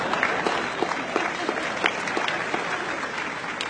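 Large audience applauding, the clapping slowly dying away into scattered individual claps.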